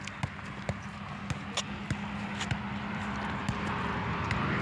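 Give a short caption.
Football being juggled.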